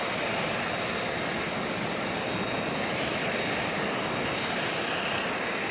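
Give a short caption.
Bombardier Dash 8 Q400's turboprop engines running with the propellers turning: a steady hiss and whine with a thin high tone.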